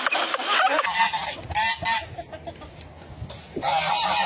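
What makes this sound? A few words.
goose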